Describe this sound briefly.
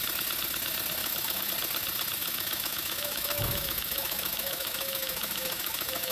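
Cotswold Heritage Perseus model steam engine, a single-cylinder horizontal engine, running fast on live steam: a rapid, even mechanical ticking of its exhaust beats and moving parts.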